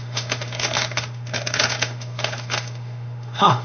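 A foil-lined potato chip bag crinkling and crackling as it is handled and opened, in quick irregular bursts that stop about three seconds in.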